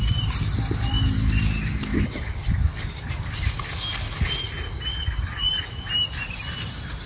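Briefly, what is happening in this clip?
Puppies scuffling and play-fighting in dry grass, with rustling and scrabbling paws. Through it a bird repeats short, high chirps.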